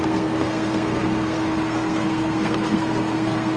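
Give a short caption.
Steady, even machine hum with one constant low tone, like a fan running.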